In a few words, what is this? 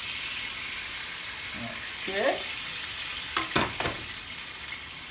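frying fish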